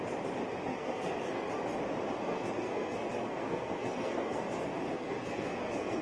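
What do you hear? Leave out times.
Express passenger coaches running through a station at speed: a steady rumble of wheels on rails with a fast clickety-clack over the rail joints.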